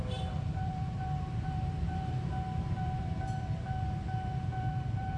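Railroad crossing alarm ringing in a rapid, even on-off pattern, over the loud low rumble of a train passing through the level crossing.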